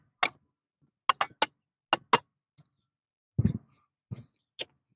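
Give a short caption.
Shovel scraping and knocking as dirt is shovelled and worked into a tyre.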